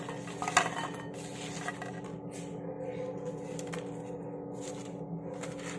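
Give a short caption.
Crisp-fried idli cubes being dropped by hand into a cut-glass bowl.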